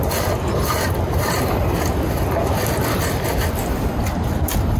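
Soft homemade cheese being grated on a metal box grater: faint, irregular rasping strokes, a couple a second.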